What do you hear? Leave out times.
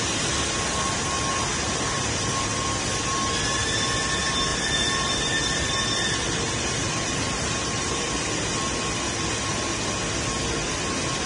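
Steady machinery noise of a running colour coating line in its factory hall, with the faint hum of fans and motors.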